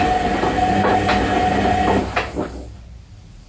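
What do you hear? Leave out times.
Bendix front-loading washing machine's drum turning during the wash, the motor's steady whine mixed with repeated knocks of the wet load dropping in the drum.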